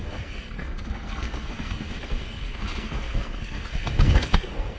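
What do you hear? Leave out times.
Vitus Mythique 29 mountain bike descending singletrack: tyres rolling over dirt with wind on the microphone, and the bike rattling and knocking over bumps.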